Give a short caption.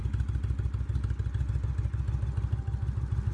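2015 Indian Roadmaster's Thunder Stroke 111 V-twin running through a custom exhaust: it idles steadily.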